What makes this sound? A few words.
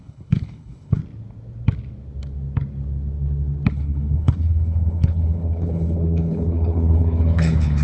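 basketball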